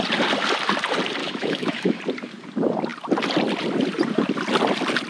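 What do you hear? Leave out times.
Wind rushing over the microphone, with water splashing and lapping around a kayak.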